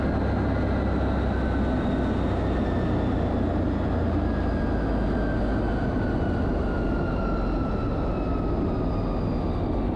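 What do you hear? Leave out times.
Turbocharged race-truck engine under full load at high speed, with heavy wind rush past an exterior camera.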